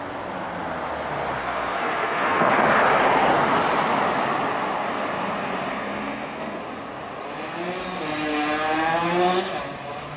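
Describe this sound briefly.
Cars passing on a street.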